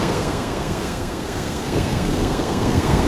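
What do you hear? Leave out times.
Small waves breaking and washing up a sandy beach.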